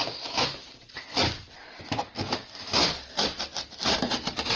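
Cardboard boxes being handled and shifted inside a large cardboard pallet box: a run of irregular thumps, knocks and scrapes, the loudest a little under 1.5 seconds in and again about halfway through.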